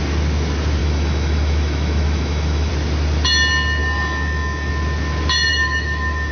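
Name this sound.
bell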